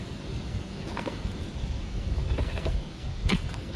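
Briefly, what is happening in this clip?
Water splashing and sloshing close by, irregular and churning.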